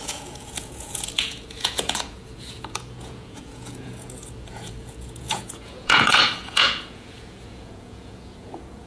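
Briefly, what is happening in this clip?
Hand-tool work at a workbench: scattered sharp clicks and taps of tools and parts being handled.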